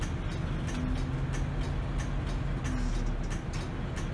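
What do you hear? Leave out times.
City bus running, heard from inside the cabin: steady engine and road rumble.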